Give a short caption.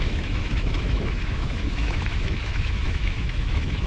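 Riding a mountain bike along a trail: steady wind rumble on the microphone and tyre noise, with frequent small clicks and rattles from the bike over rough ground.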